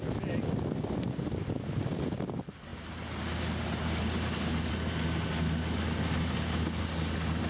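Electric-converted Glastron speedboat running at cruising speed, about 35 km/h: wind buffeting the microphone and water rushing along the hull over a steady low drivetrain hum. The noise drops briefly about two and a half seconds in, then builds back up.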